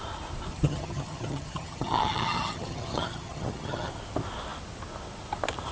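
Scattered knocks and clicks of fishing gear being handled on a bass boat's deck, with one louder thump about a second in, over a low steady hum.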